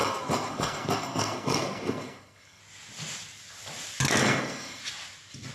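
Fabric scissors snipping through cotton fabric in quick, even cuts, about three snips a second, then stopping. A short, louder rustle follows about two-thirds of the way through.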